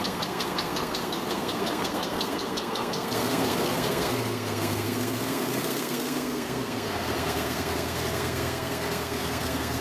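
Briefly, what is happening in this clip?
Stationary engines running.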